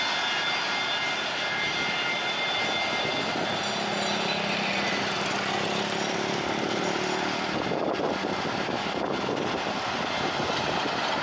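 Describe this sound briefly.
Boeing 737-200's Pratt & Whitney JT8D turbofans at take-off power on the take-off roll.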